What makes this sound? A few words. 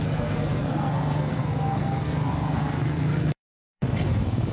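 traffic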